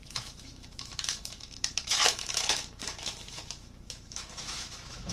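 Foil trading-card pack wrapper being torn open and crinkled in the hands, a run of irregular crackling bursts loudest about one and a half to two and a half seconds in, with more crinkling near the end.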